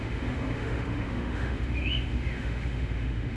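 Steady low outdoor city rumble, with one short bird chirp about one and a half seconds in.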